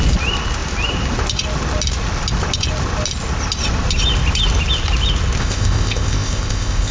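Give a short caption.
Wood fire crackling under a cooking pot, with scattered sharp clicks and pops over a steady low rumble.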